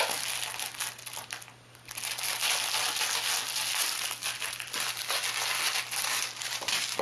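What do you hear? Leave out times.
Kong Kickeroo cat toy's crinkle filling crinkling in irregular bursts as a kitten grabs, bites and kicks it, with short pauses and a few sharp knocks against the floor.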